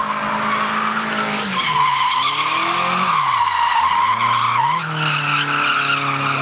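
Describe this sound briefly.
Car drifting: tyres squealing steadily while the engine revs high.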